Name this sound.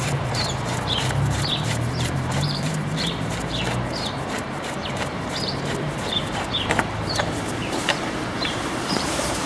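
bird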